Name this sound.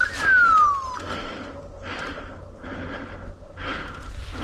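beeper collar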